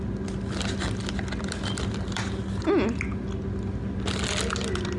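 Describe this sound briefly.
Scattered crunching and crinkling handling noises with a few sharp clicks, over a steady low hum.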